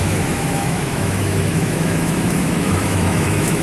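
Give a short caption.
Steady low drone of engines and road traffic.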